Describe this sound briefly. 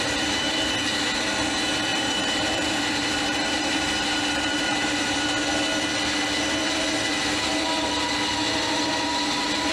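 Bandsaw ripping a long wooden board lengthwise: a steady whine of the running blade and motor with the rasp of the cut.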